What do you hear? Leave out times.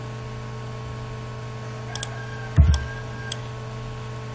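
Computer mouse clicks, about a dozen at irregular intervals, each with a short dull thud, over a steady low hum.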